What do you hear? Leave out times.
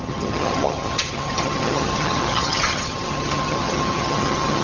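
Water sloshing and churning in a hydrographic dip tank, with a pump running steadily, while a freshly dipped golf cart hood rinses in it after the film transfer.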